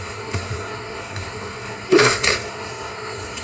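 A kitchen utensil knocking and clinking against a metal container, two sharp strikes with brief ringing about two seconds in, over a faint low hum.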